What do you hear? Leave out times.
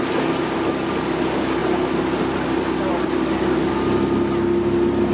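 Motorboat engine running steadily under wind buffeting on the microphone.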